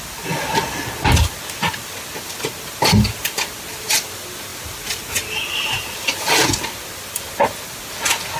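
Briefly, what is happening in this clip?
Scattered knocks, clicks and rustles of someone handling objects around a small room.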